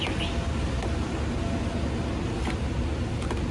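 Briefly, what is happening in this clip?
Scattered sharp clicks and taps of plastic cowl-trim retaining pins being pried out with a screwdriver, over a steady low rumble.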